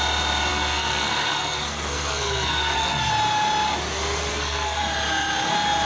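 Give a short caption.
Angle grinder mounted on the bench, running steadily while a small brass casting is pressed against its spinning wheel. Its whine dips in pitch and recovers several times as the piece is worked.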